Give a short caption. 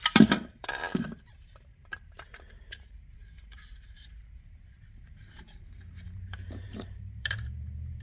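Plastic parts of a Stanley garage door opener's worm-gear housing being handled and fitted together by hand on a workbench: scattered clicks, knocks and scraping.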